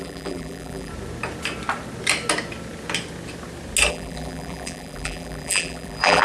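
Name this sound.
wrench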